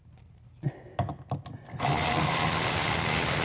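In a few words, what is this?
cordless drill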